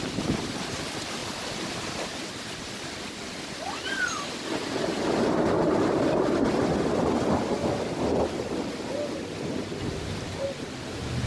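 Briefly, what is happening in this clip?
Storm wind and rain noise.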